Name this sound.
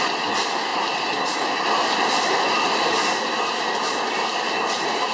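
gas engine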